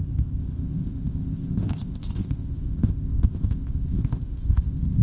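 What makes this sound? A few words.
truck engine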